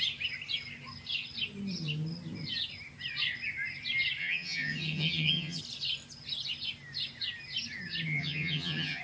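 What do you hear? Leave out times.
Many small birds chirping and twittering continuously and faintly.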